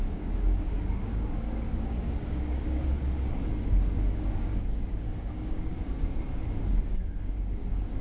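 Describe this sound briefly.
Scania OmniCity N230UD double-decker bus heard from the upper deck while driving: its diesel engine and drivetrain rumble low, with the engine note rising a couple of times as it picks up speed, over body rattles and road noise.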